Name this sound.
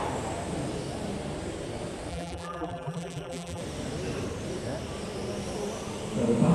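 RC car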